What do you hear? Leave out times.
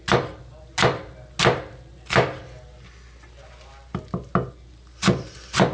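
Heavy 2.5-pound meat cleaver chopping an onion on a wooden cutting board: a string of sharp knocks as the blade strikes through into the board, in irregular runs with short pauses between them.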